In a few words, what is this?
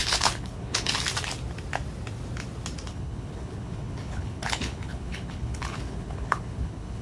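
plastic packaging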